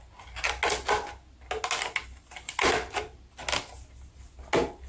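Clear plastic lid being pressed and snapped onto a disposable aluminium foil pie pan: a handful of irregular clicks and crackles of thin plastic and foil, the loudest a little under three seconds in.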